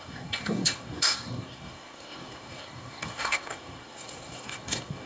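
Scattered metallic clicks and clinks of a hand tool and loosened handlebar and stem parts as the handlebars are worked off an old steel bicycle. The sharpest clink comes about a second in, with smaller groups of clicks later.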